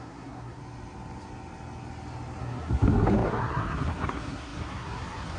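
Carrier Comfort-series central air conditioner condenser running with a steady hum of fan and compressor. About two and a half seconds in, the loud, gusty rumble of the fan's discharge air buffeting the microphone takes over as it comes right over the top fan grille.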